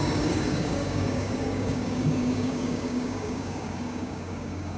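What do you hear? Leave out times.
Electric passenger train running past close along a station platform.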